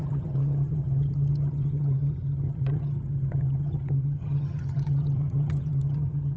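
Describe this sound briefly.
Steady low drone of a motorboat engine running, with a few light clicks and water splashes as a hand reaches into a live-bait bucket.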